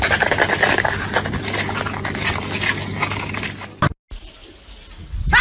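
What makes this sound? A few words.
paper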